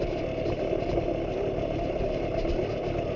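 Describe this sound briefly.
1977 Puch Pinto moped's single-cylinder two-stroke engine running steadily under way.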